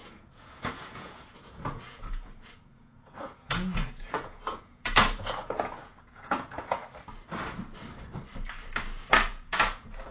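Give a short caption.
A metal trading-card tin and its packaging being handled: the lid lifted off and a cardboard inner box and cards taken out, giving scattered clicks and knocks with some rustling.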